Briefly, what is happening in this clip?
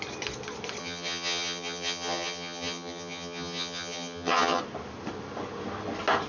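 Kitchen knife being sharpened on a honing steel: metal scraping against metal.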